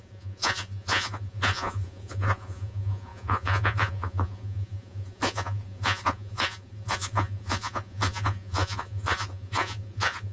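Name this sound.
knife chopping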